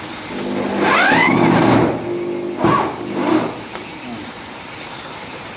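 Electric drill driving a screw through a corrugated roofing sheet into a metal frame: the motor spins up with a rising whine about half a second in and runs for about two and a half seconds, with a click partway, before stopping.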